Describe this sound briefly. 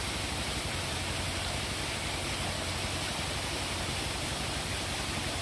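Water from a small waterfall falling in thin streams down a mossy rock face, a steady rain-like splashing rush.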